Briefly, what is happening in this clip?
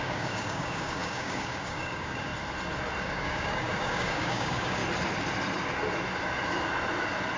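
Double-stack container wagons of a freight train rolling past: a loud, steady rumble and rattle of steel wheels on the rails, with a continuous high-pitched wheel squeal over it.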